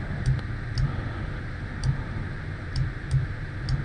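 Computer mouse clicking, about six scattered single clicks over a faint steady hiss.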